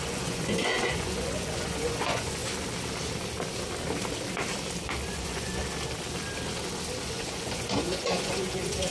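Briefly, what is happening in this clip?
Chicken and carrots simmering in broth in a metal pan with a faint steady sizzle, while a metal ladle stirs them, clinking and scraping against the pan several times.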